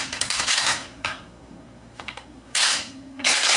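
Dummy shotgun shells being pushed one after another into a shotgun's magazine tube through the loading port: a quick run of sharp plastic-and-metal clicks, then a louder single clack about three seconds in. From about three and a half seconds, a continuous rattling clatter of handling begins.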